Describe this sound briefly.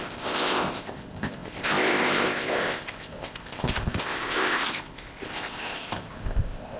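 Hard-shell suitcases being slid and dragged across the floor of a bus luggage hold, in three longer scrapes.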